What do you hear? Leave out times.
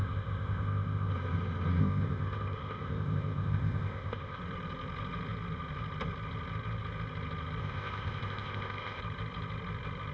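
Engines of race motorcycles running on the starting grid, led by the HRC Honda Steelie 600 carrying the microphone.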